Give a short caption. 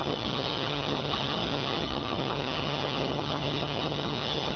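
Steady rush of wind and rolling wheel noise from a moving passenger train, heard at an open carriage window, with no breaks.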